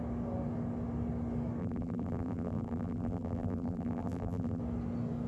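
A steady hum with one constant low-pitched tone over a low rumble, unchanging throughout: background room noise.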